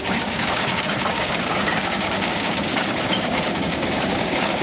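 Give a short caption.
Antraquip AQ3XL hydraulic rotary drum cutter grinding rock: a dense, continuous crackle of its steel picks chewing stone, over the steady drone of the carrier excavator's diesel engine and hydraulics.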